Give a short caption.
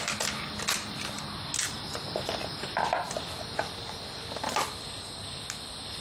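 Oracle cards handled and shuffled while one card is drawn from the deck.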